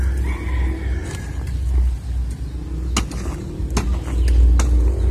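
A hand hoe chopping into and scraping loose soil: several separate strikes spread a second or so apart, over a steady low rumble.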